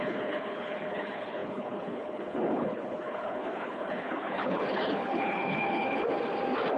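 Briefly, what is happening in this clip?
Car assembly-line factory noise: machinery running continuously with frequent metallic clanks and knocks.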